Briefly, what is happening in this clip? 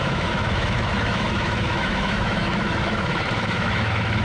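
Heavy engine running loud and steady as an antenna section is hoisted on a cable, with a deep hum that neither rises nor falls.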